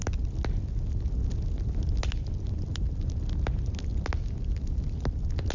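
Crackling fire: irregular sharp pops and snaps, about a dozen, over a steady low rumble.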